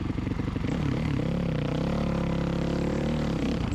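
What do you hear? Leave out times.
A vehicle engine running loud and close, its pitch rising and falling as its speed changes.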